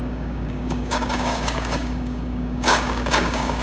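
Large plastic pouch crinkling and rustling as it is handled and opened, starting about a second in, with a sharper crackle near the end, over a steady low hum.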